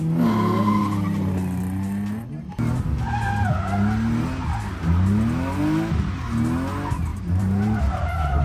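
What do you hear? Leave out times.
Drift car engine revving hard.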